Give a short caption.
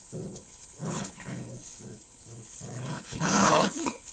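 Five-week-old puppies growling while they play and chew on soft toys.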